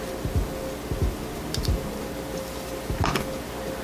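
Small clicks and taps from a Raspberry Pi Zero being handled as a micro SD card is pushed into its slot. There are a few faint ticks, then one sharper click a little over three seconds in.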